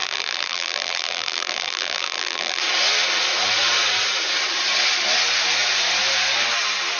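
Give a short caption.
Husqvarna chainsaw running under load as it cuts into a log on a dull chain, its engine pitch sagging and recovering several times as the bar bites into the wood.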